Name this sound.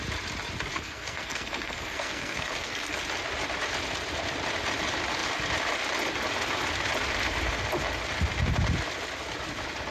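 gravel pouring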